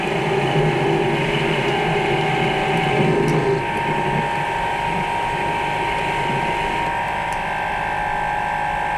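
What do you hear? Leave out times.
Small metal lathe running steadily with a high motor whine while a carbide tool takes light passes of about ten thousandths of an inch off a mild steel rod.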